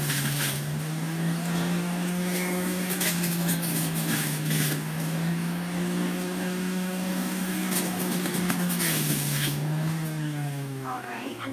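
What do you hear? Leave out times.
Electric centrifugal juicer's motor running, its pitch sagging several times under load as produce is pushed down the chute, with clicks and rattles of pieces hitting the spinning basket.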